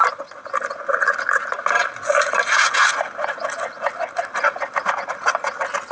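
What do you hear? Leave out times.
Steady, busy chatter of farmyard fowl, with sharp knife chops on a wooden cutting board among it.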